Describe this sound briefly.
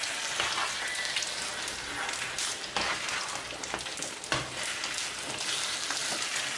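Minced-meat, potato and carrot filling sizzling in a frying pan while a metal spoon stirs it, with frequent scrapes and taps of the spoon against the pan.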